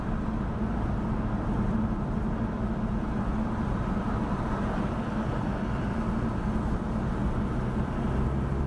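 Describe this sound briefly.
A moving car's engine and tyre noise, steady throughout.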